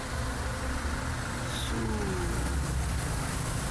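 Street traffic rumbling steadily, with a passing vehicle's engine note falling in pitch about two seconds in.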